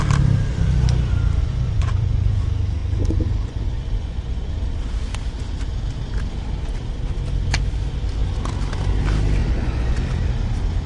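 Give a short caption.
A steady low rumble like a distant vehicle engine.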